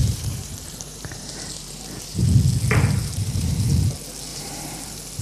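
Rabbit fillets sizzling faintly in butter that is turning nut-brown in a non-stick frying pan, while they are spooned over with the hot butter. A low murmur comes and goes underneath.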